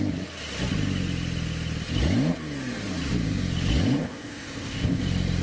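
An engine revving in three blips, its pitch rising and falling with each, then holding a steady speed for the last second or so.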